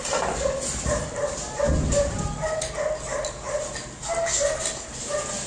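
A dog whimpering: a string of short, even-pitched whines, two or three a second, with a dull thump about one and a half seconds in.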